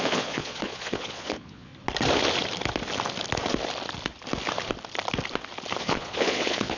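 Hammer blows smashing a slab of block ice: sharp, irregular knocks a few times a second, with ice chunks cracking and crunching between them and a short pause about one and a half seconds in.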